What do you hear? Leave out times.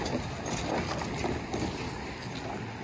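Wind rumbling on the microphone of a handheld camera carried across a railroad crossing.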